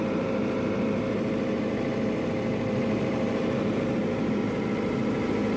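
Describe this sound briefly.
John Deere 75D excavator's diesel engine running steadily at an even pitch.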